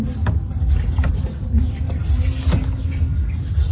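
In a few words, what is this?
vegetable peeler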